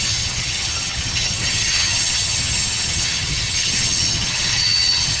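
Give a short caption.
Covered hopper cars of a Union Pacific freight train rolling past on steel wheels, with a steady low rumble and a high-pitched squeal of wheels on the rails throughout.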